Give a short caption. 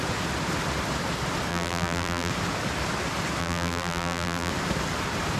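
Steady rush of a small cascade in a mountain stream, water pouring over rocks into a pool.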